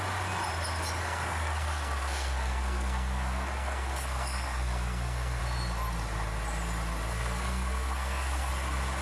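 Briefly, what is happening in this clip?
Small Komatsu crawler bulldozer's diesel engine running under load as it pushes dirt.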